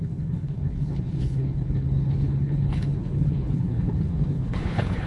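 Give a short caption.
Car cabin noise while driving slowly on a wet road: a steady low tyre and road rumble, with a few light ticks of raindrops on the glass.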